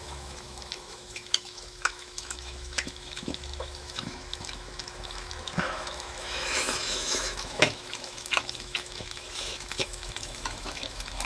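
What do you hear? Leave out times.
Chicken skewers sizzling as they grill.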